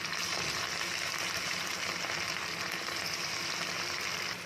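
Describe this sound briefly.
Masala-coated chicken 65 pieces deep-frying in hot oil in a kadai.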